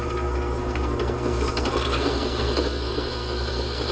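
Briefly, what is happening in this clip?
Hand work on a wooden vise, with clicks and scraping, rubbing noise from its steel screw and handle being turned.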